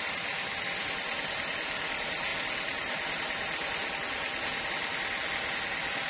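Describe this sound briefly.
Sawmill band saw running steadily and cutting through a teak log, a constant hiss with a high whine that does not change.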